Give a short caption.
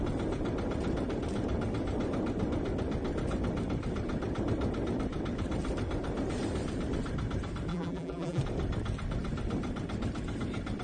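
Engine of a wooden outrigger fishing boat running steadily while under way.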